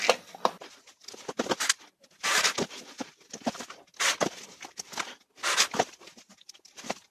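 Irregular clicks, knocks and rustling scrapes of a plastic toy RC rock crawler's chassis and front axle being handled and turned over on a workbench.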